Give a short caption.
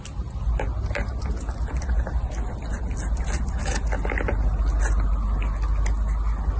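A kitten biting and chewing on a small treat packet.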